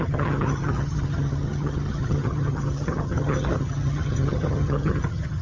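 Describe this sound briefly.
Motorcycle riding over a rough dirt road, heard on the rider's own camera: a steady low rumble of engine, tyres and wind buffeting the microphone, with irregular knocks and rattles from the bumps.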